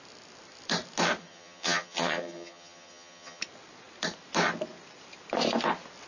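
Steel pin punch and M16A1 receiver parts tapping and clicking against each other as they are handled: a series of sharp metallic taps at irregular intervals, with a quick cluster about six seconds in.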